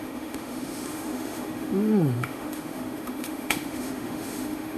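Chopsticks working ramyeon noodles in a stainless pot over a steady background hiss, with a few light clicks of the sticks against the pot. About two seconds in, a man makes a short hummed sound that rises and falls.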